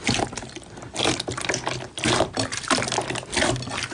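Clear slime with blue beads worked in by hand, squeezed and kneaded: irregular wet squelches and sticky pops, a few a second.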